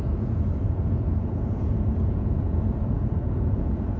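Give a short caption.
Steady low rumble of road and engine noise heard inside a moving car's cabin.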